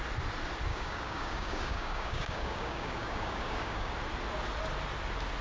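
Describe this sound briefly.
Denim jeans rustling and rubbing as they are worked up over a foam pool noodle on a PVC pipe leg, over a steady background hiss.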